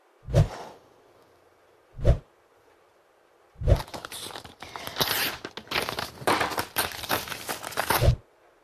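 Notebook paper being torn and crumpled for about four seconds, from a little before halfway in, with a few dull thumps before and after.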